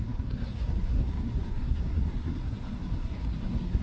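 Small Tohatsu outboard motor running steadily at low trolling speed, a low continuous rumble.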